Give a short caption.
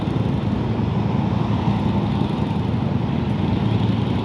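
Road traffic with motorcade vehicles driving past, engines running and accelerating.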